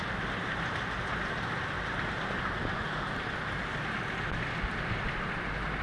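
Steady rain falling, an even hiss, with one sharp tick of a drop striking something close about four and a half seconds in.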